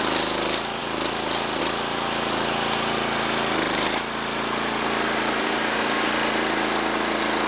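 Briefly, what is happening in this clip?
Engine running steadily at constant speed, powering a hydraulic log splitter.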